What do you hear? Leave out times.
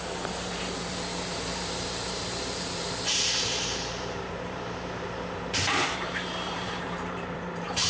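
Steady hum of a Long Island Rail Road M7 railcar's equipment heard from its restroom.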